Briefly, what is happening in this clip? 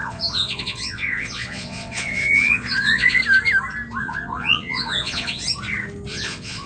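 White-rumped shama calling in bursts of quick chirps, rattles and harsh squawks.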